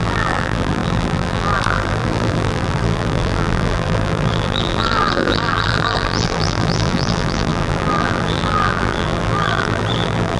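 Birds calling outdoors: short calls repeated every second or two, and a rapid series of high chirps from a small bird about four seconds in.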